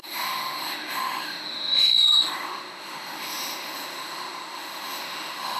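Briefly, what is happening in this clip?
Milling machine spindle running a half-inch end mill through purpleheart wood, fed by hand: a steady motor hum under scattered clicks and ticks of the cut.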